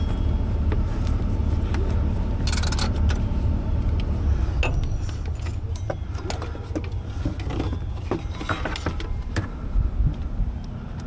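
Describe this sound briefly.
Metal hand tools clinking and knocking against the engine while the serpentine belt is worked off a GM LS-style V8.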